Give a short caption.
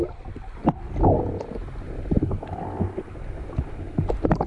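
Sea water sloshing around a camera held at and below the surface in shallow water, heard muffled through the submerged microphone, with many short clicks and knocks scattered throughout.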